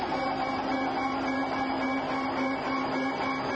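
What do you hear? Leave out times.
Large flatbed laser cutting machine running while it cuts acrylic: a loud, steady mechanical hum and whir.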